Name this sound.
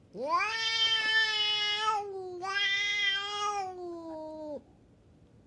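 cat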